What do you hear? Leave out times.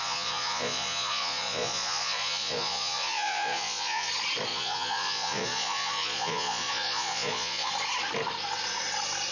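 Morphy Richards Kaffeto coffee machine frothing milk and dispensing it into a mug for a cappuccino.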